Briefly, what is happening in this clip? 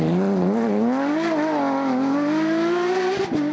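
Rally cars at full speed on a stage. First a Porsche 911 GT3's flat-six accelerates hard, its pitch climbing through several quick upshifts.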